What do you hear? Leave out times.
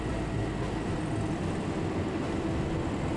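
Toyota Hilux Surf's engine idling steadily, just after being started.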